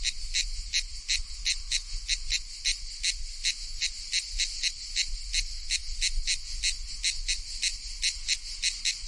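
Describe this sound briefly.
Cicada calling.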